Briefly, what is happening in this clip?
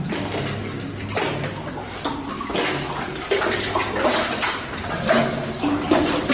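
Water splashing and sloshing as a caver wades through a flooded cave passage.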